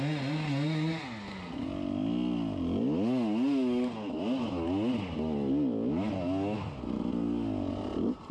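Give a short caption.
Enduro dirt bike engines revving hard, rising and falling again and again as the bikes claw their way up a steep, leaf-covered slope.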